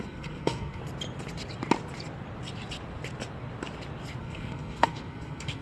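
Tennis ball struck by rackets during a doubles rally: three sharp pops a second or more apart, the loudest about two seconds in, with fainter ticks of bounces and footsteps over a steady low background hum.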